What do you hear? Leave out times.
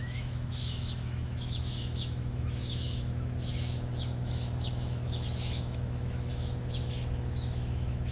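Birds chirping at a ground feeding spot, with juvenile European starlings among them.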